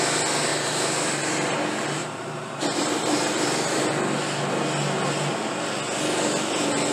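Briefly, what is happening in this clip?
Motor-driven buffing wheels running with a steady hum while a dyed briar pipe is pressed against them and buffed.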